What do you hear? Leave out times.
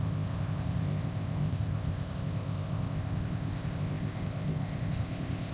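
A steady low rumble with a faint hiss above it, unchanging throughout, with no distinct animal calls or eating sounds standing out.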